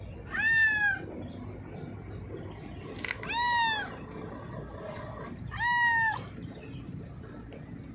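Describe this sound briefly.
Domestic cat (a calico) meowing repeatedly.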